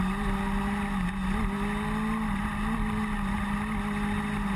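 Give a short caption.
Onboard engine of a small open-wheel dirt-track race car running at a steady, fairly even speed.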